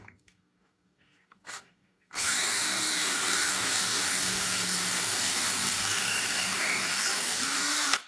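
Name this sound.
power drill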